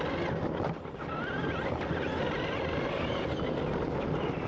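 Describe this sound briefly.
Several electric remote-control trucks racing on a dirt track. Their motors whine, rising and falling in pitch as they speed up and slow down, over a steady din.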